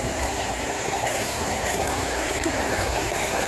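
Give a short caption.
Steady rushing of a river flowing past the bank.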